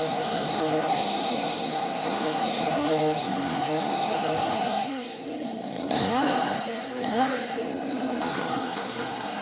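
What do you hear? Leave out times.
Chainsaw running while cutting tree limbs, its engine note wavering with the load.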